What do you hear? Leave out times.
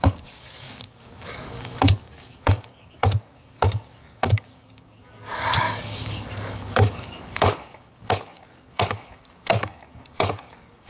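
A wooden baton strikes the spine of a TOPS El Chete, a quarter-inch-thick 1095 carbon-steel chopper, driving the blade down through a thick, tough log.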